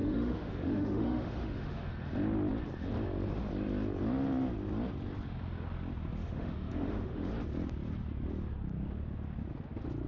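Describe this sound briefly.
Four-stroke dirt bike engine under hard riding, its revs rising and falling continuously as the rider works the throttle. Scattered short clattering knocks run through it.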